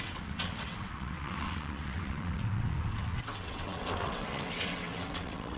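Welded steel sliding barn-door frame rolling along its overhead track on rollers: a low rumble with scattered clicks and knocks. It is loudest about two and a half seconds in, then drops off suddenly.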